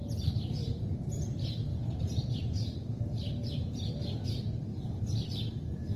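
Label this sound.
bird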